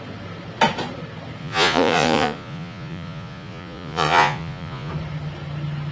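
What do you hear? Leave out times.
Dishes clinking and clattering at a sink as plates and bowls are washed.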